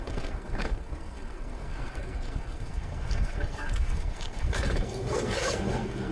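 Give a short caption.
Wind rumbling on the camera microphone as an e-bike rolls up and stops.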